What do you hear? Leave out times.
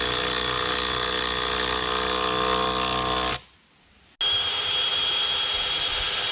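Power drill driving long screws into timber deck boards, the motor labouring and its pitch shifting as each screw goes in, with a few short breaks between runs.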